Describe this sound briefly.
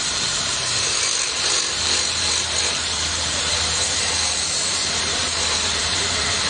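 Wood lathe running steadily with a low motor hum while a hand-held turning chisel cuts grooves into a spinning wooden cylinder, giving a continuous scraping hiss of wood being shaved.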